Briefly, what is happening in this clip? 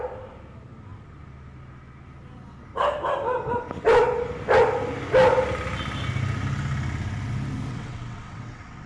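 Two dogs, a Labrador and a smaller tan dog, barking at a peacock. The barks come in clusters of three to five.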